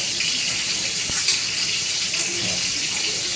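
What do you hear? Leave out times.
A kitchen tap running steadily into a sink, an even hiss of water, with a couple of light clicks.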